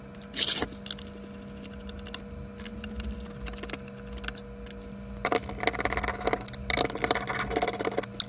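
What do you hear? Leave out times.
A small screwdriver undoing screws and the plastic end caps of a steel-framed camera body being worked loose, giving scattered clicks and taps.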